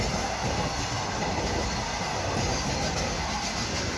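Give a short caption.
Loaded covered freight wagons of a goods train rolling past at speed: a steady, loud rumble of steel wheels on rail with a quick, continuous clatter of wheel clicks over the rail joints.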